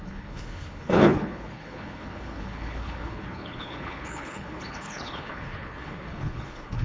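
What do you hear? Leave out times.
Building stones knocking against each other as they are handled and set into a stone gable wall.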